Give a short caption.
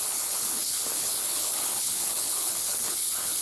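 Vevor HVLP gravity-feed spray gun spraying lacquer primer surfacer.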